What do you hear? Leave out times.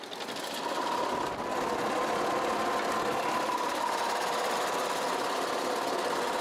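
Small engine of a power pesticide sprayer running steadily.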